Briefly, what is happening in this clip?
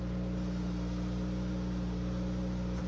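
Electric chain grinder's motor running with a steady hum while sharpening a 3/4-pitch harvester saw chain, with short high rasps in little runs of three or four as the wheel touches the cutter teeth.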